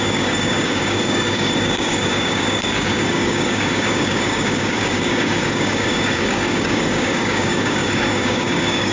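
Indesit front-loading washing machine spinning at speed: a steady motor whine over a rushing hum, with two faint ticks around two and three seconds in. About nine seconds in the whine starts to drop in pitch as the spin begins to slow.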